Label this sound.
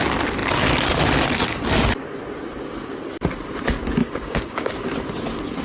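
packaging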